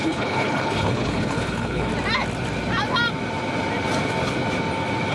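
Motorized sugarcane juice press running, its rollers crushing cane: a steady mechanical rumble with a constant whine.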